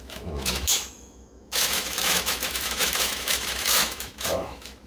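Parchment paper crinkling and rustling as it is handled and folded by hand, with a short pause about a second in before a longer stretch of crinkling.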